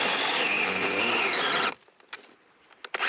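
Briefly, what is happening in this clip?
DeWalt 12-inch cordless battery chainsaw cutting through a log: a steady high whine from the motor and chain.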